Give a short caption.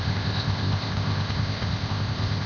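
Hino medium-duty flatbed truck's diesel engine idling steadily.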